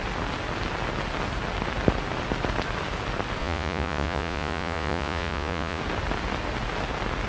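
Steady hiss and crackle of an old film soundtrack, with scattered clicks and pops, the sharpest about two seconds in.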